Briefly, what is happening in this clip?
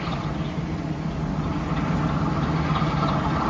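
Inland motor cargo barge's diesel engine running steadily as it passes, a continuous low drone with a fainter higher hum above it.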